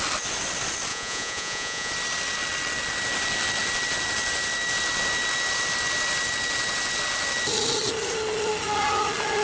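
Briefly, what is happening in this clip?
Bandsaw running and cutting through a thick block of hardwood along a curve: a steady hiss of the blade in the wood with a faint high whine.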